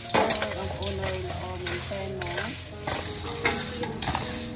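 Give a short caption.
Live eels thrashing in coarse salt in a large aluminium basin, held down under an upturned metal bowl: a constant wet, hissing slither with many quick knocks and scrapes of the bowl against the basin.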